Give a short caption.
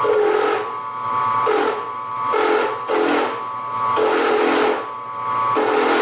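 Milling machine spindle running with a steady whine while a 1-1/8 inch drill bit cuts into an aluminum drive rail. The cutting comes in about six separate bursts.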